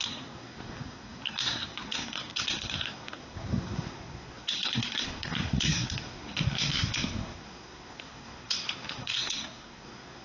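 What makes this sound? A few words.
handling noise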